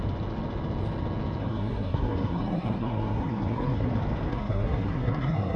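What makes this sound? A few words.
drone soundtrack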